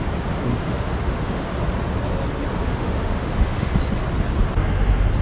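Steady, even rushing noise with no distinct events. About five seconds in it cuts abruptly to a low, steady engine hum.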